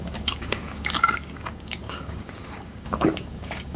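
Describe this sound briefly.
Close-miked mouth sounds of a man chewing and sipping a drink through a straw: scattered faint wet clicks and smacks.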